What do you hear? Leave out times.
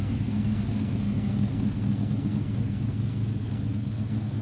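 1977 Chevy C10's small-block V8 idling steadily through Patriot headers and Flowmaster Hushpower HP-2 mufflers.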